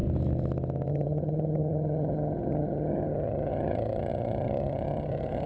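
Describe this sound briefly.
Ford Mustang GT's 5.0-litre V8 through a Roush exhaust, running at low revs.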